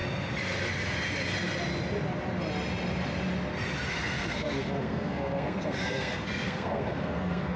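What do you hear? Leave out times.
Double-stack intermodal freight cars rolling past on the rails: a steady, continuous rumble of steel wheels on track.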